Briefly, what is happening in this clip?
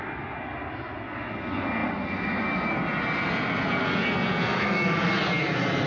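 CFM56-7B turbofan engines of a Boeing 737-800 climbing out overhead after takeoff.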